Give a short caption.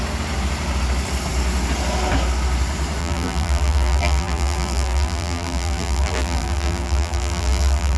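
Excavator's diesel engine running steadily with a low hum, with a few faint clanks.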